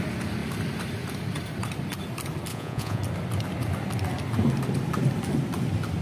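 Horse hooves clip-clopping on a paved road as a horse-drawn carriage passes, a run of sharp irregular clacks, over the steady hum of motorbike engines.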